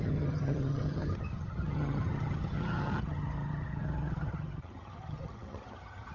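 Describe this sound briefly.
Small petrol scooter engines running as several scooters ride along a bumpy dirt track, with heavy low rumble on the microphone. The sound jumps abruptly in level several times.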